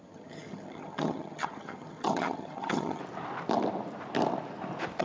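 Padel rally: the ball being struck by solid paddle rackets and bouncing, a string of sharp pops about one every half to three-quarters of a second, starting about a second in.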